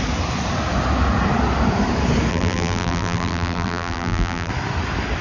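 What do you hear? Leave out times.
Road traffic on a city boulevard: cars driving past close by.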